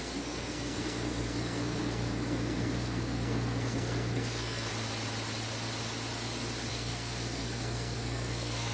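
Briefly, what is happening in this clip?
Plastic recycling dryer and its belt-driven electric motor running steadily: a loud, constant low hum under a rushing noise. The sound shifts in balance a few times.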